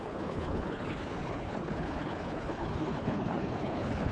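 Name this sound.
surf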